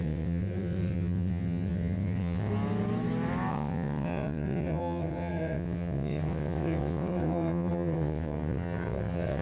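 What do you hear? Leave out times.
Race car engine running hard at high revs on a gravel track, its pitch rising and falling again and again with throttle and gear changes.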